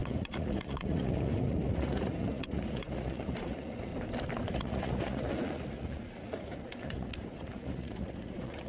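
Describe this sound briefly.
Ibis Mojo HD mountain bike descending a dirt trail, heard from a camera mounted on the rider: a steady rumble of tyres on dirt and wind on the microphone, broken by frequent sharp clicks and rattles as the bike goes over bumps.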